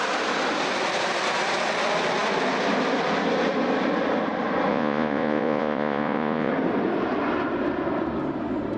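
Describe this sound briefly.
Formation of TS-11 Iskra jet trainers, each with a single turbojet, passing overhead with a loud, steady rush of jet noise. The sound slowly shifts in tone as they pass.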